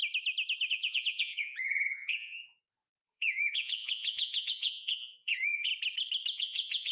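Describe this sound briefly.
White-rumped shama (murai batu) singing in full voice: long runs of rapid, rattling trilled phrases and sharp whistles, broken by three short pauses.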